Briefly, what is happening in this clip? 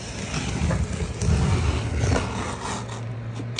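Pocket knife slitting the packing tape on a cardboard box, with the cardboard scraping and crackling under the hand.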